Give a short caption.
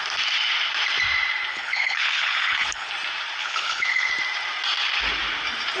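Badminton rally: sharp strikes of the shuttlecock off the rackets and several short, high squeaks of shoes on the court, over a steady noisy hall background.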